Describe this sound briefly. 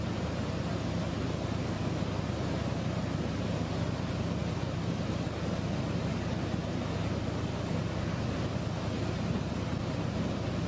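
Fast mountain river rushing over rocks in a steady roar of water, with a low, even hum of the trucks' diesel engines running underneath.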